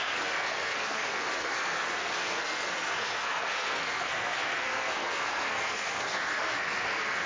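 Audience of students applauding steadily.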